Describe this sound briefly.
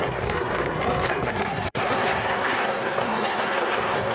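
Yamaha 150 outboard motor running a small fishing boat at speed, a steady engine hum under the rush of wind on the microphone and the hull cutting through the water.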